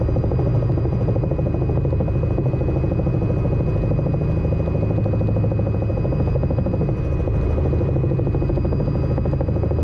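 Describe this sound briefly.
Helicopter in steady flight heard from inside the cabin: an even, loud drone of rotor and engine with a thin steady whine above it.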